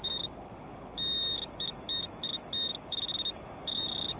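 Handheld metal-detecting pinpointer probe beeping in a single steady high tone as it is worked through the sand of a dig hole, in uneven pulses, some short and some held about half a second, as it closes in on a buried target. A steady rushing background noise runs underneath.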